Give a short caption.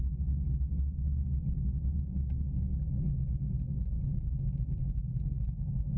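Wind buffeting an action camera's microphone on a moving road bike, mixed with tyre noise on tarmac: a steady, loud low rumble.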